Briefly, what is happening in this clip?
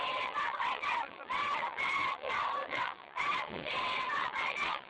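A large crowd of children shouting and chanting together, loud and sustained, with short breaks between phrases.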